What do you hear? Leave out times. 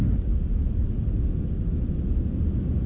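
A steady low rumble with no distinct events, its level unchanging throughout.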